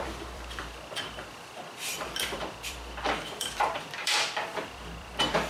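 Metal bars of a pickup bed extender being worked together by hand: a tight-fitting tube being pushed into its mating sleeve, with scattered clicks and clanks, the loudest about three and a half seconds in.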